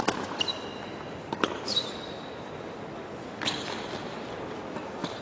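Tennis rally on a hard court: several sharp hits of racquet on ball and ball bouncing, irregularly spaced. Short high shoe squeaks on the court come about a half and one and a half seconds in.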